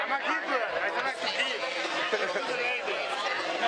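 Several people talking over one another, an indistinct chatter of voices with no clear words.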